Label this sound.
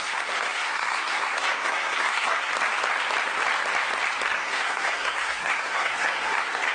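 applause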